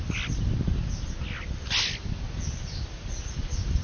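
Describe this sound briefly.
Birds chirping and calling in short scattered notes, some high and thin, some brief falling calls.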